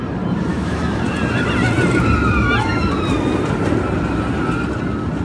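Steel roller coaster train rushing past on its track with a loud rumble that builds to a peak around two seconds in and eases off near the end. Riders scream over it.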